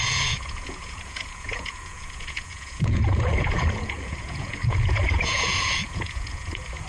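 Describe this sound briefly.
A scuba diver breathing through a regulator underwater.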